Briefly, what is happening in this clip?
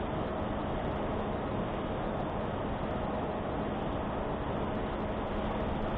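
The electric pusher motor and propeller of a Reptile S800 flying wing running steadily, picked up by the camera on board.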